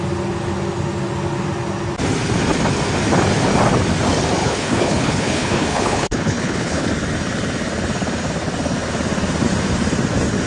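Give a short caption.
An A-10C Thunderbolt II's twin TF34 turbofan engines running on the ground, a steady jet whine and rush; the engines are kept running during an integrated combat turn. The sound changes abruptly several times.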